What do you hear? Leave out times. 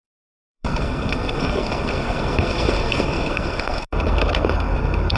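Steady water noise, with scattered light clicks and knocks. A short loud rising swish opens it.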